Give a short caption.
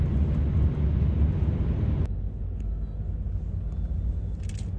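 Road and wind noise inside a car cabin at motorway speed.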